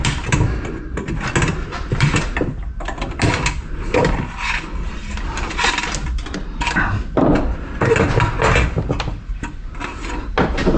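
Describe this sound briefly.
Hand tools and small metal parts clinking and clattering on a workbench as a small appliance is taken apart to salvage its wire, in irregular bursts of handling noise.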